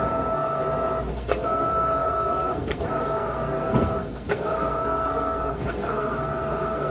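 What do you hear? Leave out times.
Electrolux LAI17 top-load washing machine agitating a full tub of water and bedding.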